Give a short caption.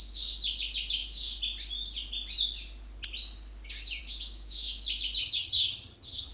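Mule of a European goldfinch (parva) and a Timbrado canary singing.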